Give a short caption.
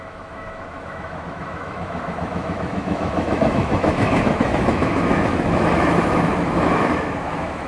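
A Tokyu Ikegami Line electric train passes over a level crossing.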